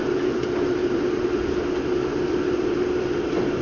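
A steady mechanical hum holding one pitch, with a low rumble beneath it.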